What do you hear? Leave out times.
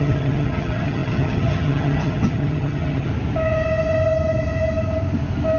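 Twin Cummins LTA50L V16 diesel engines of the locomotive running under load, a steady low drone with the wheels clicking over rail joints, heard through the open window of the coach behind.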